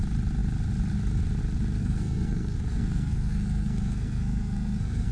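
Small outboard motor running steadily under way, driving an inflatable boat, with a heavy low rumble.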